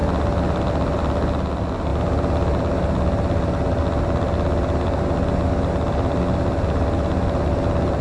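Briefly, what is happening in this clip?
Steady drone of the Comco Ikarus C42C microlight's engine and propeller in cruise flight, with a constant hum and a few steady tones.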